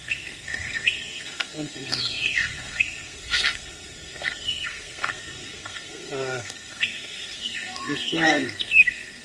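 Wild birds calling, a string of short whistles that slide down and up in pitch. Low voices murmur briefly a few times, about six and a half and eight and a half seconds in.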